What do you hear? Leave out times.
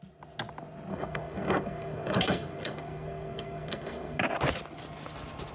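Handling noise.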